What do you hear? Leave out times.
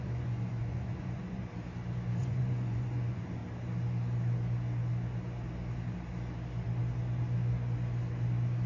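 Steady low machine hum, slowly rising and falling in level.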